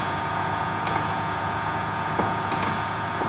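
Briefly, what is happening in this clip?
Computer mouse clicking: about two dozen sharp clicks at irregular intervals, some in quick pairs, over a steady background hum with a few steady tones.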